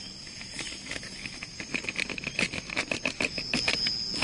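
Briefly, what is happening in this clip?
Forest insects keep up a steady high-pitched buzzing chorus that swells and fades several times. Scattered sharp clicks and knocks sound over it, bunched in a few clusters.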